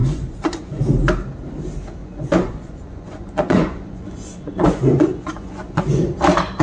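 Hard plastic knocks and clacks from the housing of a Kärcher WD6 Premium wet and dry vacuum cleaner as it is handled, pressed and seated during reassembly: about ten separate knocks, the loudest a little before four seconds in.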